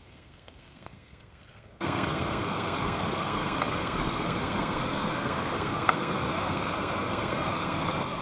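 Small backpacking gas stove burning at full flame: a steady, loud hissing roar, likened to a jet engine, that starts suddenly about two seconds in after near quiet. There is a single small click about six seconds in.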